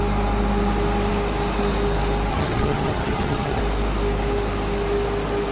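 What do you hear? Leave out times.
Steady hum of a shot blasting plant's electric motors and fans running, with a low rumble and a constant drone.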